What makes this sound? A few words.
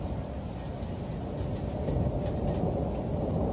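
thunder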